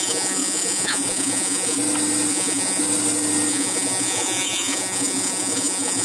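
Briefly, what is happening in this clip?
Table saw with a toothed circular blade running at speed with a steady whine while cutting through solid wood blocks.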